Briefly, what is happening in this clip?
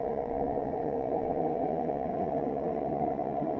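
Steady, muffled underwater noise heard through a sealed action-camera housing.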